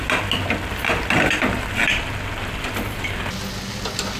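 Aluminium pressure cooker lid being turned and lifted off: a quick run of sharp metal clicks and scrapes in the first two seconds, then a few faint clicks.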